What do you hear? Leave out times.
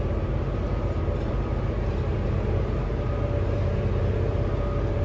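Interior sound of a 2007 New Flyer D40LFR transit bus under way: its Cummins ISL inline-six diesel and Allison B400R automatic transmission running with a steady drone.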